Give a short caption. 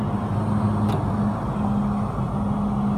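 Steady low mechanical hum heard from inside a car's cabin.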